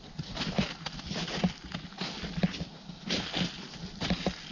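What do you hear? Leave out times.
Footsteps crunching through snow at a steady walking pace.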